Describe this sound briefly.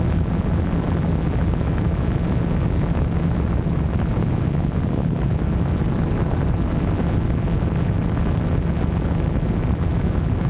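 Multirotor drone propellers heard from the aircraft itself: a steady hum with a rushing, wind-like noise over it. The pitch of the hum shifts slightly a few times as the drone moves.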